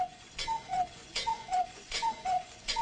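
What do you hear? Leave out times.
A clock ticking in a steady tick-tock.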